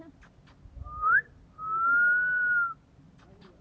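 A person whistling: a short upward-sliding whistle about a second in, then one long held whistled note.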